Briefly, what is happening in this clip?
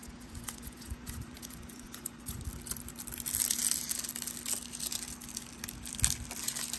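Plastic shrink-wrap being torn and peeled off a Blu-ray case.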